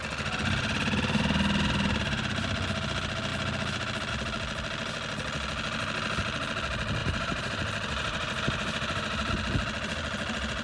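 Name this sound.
outboard engine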